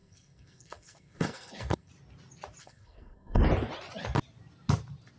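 A volleyball being hit back and forth by hand: about five sharp slaps of palms and forearms on the ball, the loudest about halfway through as players go up at the net.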